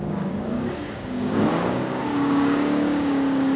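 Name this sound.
car engine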